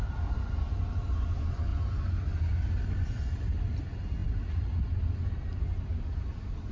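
Steady low rumble of a car heard from inside the cabin as it idles and creeps forward at low speed.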